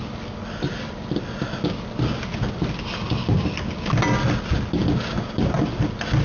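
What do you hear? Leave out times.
Hand kneading a ground beef and pork hamburger mixture in a stainless steel bowl: irregular wet squelches and slaps of the meat.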